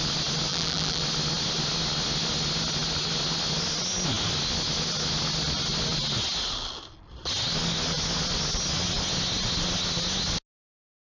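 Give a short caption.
U818A quadcopter's electric motors and propellers whining and buzzing very loudly, heard from the drone's own onboard camera in flight. The whine steps up and down in pitch as the throttle changes.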